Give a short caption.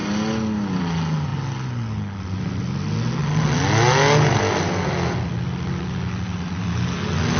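Demolition derby SUVs' and small trucks' engines revving hard again and again.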